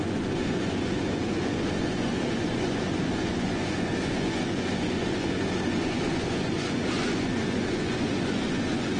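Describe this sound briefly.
Diesel engine of a heavy road-building machine (motor grader or road roller) running steadily at work: a continuous low rumble with a steady hum.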